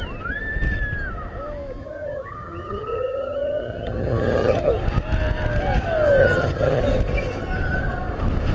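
Riders of a Mondial Turbine Flasher thrill ride yelling and whooping in long rising and falling cries as the gondola swings and flips upside down, over heavy wind rumble on the microphone.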